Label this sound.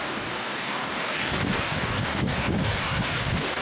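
wind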